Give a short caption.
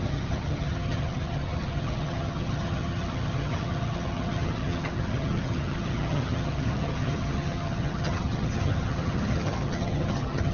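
John Deere tractor running steadily while driving over cobblestones, heard from inside the cab: a constant low engine hum with scattered knocks and rattles from the cobbles.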